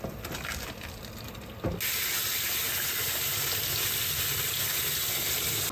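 Cooked sōmen noodles and their water poured into a silicone colander in a stainless steel sink, with a knock about two seconds in. Then a kitchen tap runs a steady stream of water over the noodles in the colander to cool them, shutting off just before the end.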